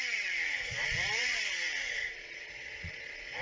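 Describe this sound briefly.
Stihl 021 two-stroke chainsaw revved up and cutting logs in several bursts, its pitch falling back toward idle between cuts.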